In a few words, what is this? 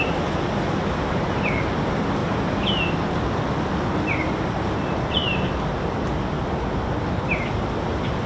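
bird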